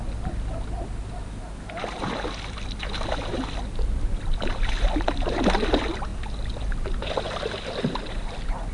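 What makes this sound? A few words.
fish splashing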